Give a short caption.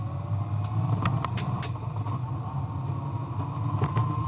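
Rover 3.5-litre V8 of a Bowler Tomcat Land Rover driven hard over a rough track, heard loud from inside the cab.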